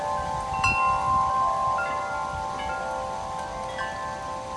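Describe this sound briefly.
Wind chimes ringing in gusty storm wind, several tones overlapping and hanging on.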